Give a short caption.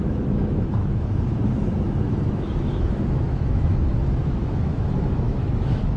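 Street traffic noise: motor vehicles running and passing, a steady low rumble.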